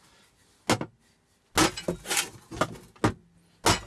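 A hammer striking the riveted sheet-metal casing of an old water boiler to bash it open. Four blows land at uneven intervals, and the second is followed by a brief rattle.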